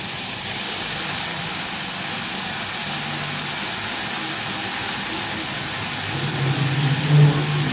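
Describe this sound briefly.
Wet onion-garlic paste sizzling in hot oil in a wok, a steady hiss as the water in the paste boils off as steam.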